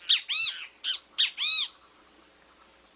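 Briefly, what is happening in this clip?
Great kiskadee (bem-te-vi) calling.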